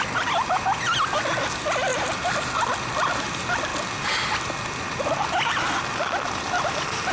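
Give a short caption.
Guinea pigs munching fresh grass with crisp, crackly chewing, while one of them, a black-and-white Abyssinian, gives many short squeaks in quick runs.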